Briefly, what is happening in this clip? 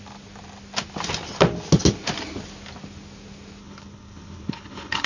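Small hard tools being handled on a workbench.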